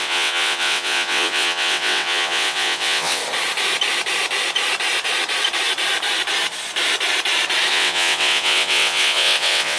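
Spirit box sweeping through radio frequencies: steady static chopped into rapid short bursts, about four or five a second, with a brief drop just before seven seconds in.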